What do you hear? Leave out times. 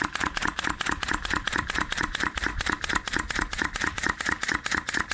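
3D-printed V-twin compressed-air engine running, its quick exhaust valves cracking as each cylinder vents: a rapid, even string of sharp pops.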